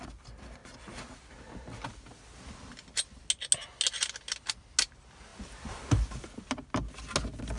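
Small scattered clicks and light rattles of screws and the plastic instrument cluster bezel being handled while the screws are started by hand, thickest a few seconds in, with a dull thump about six seconds in.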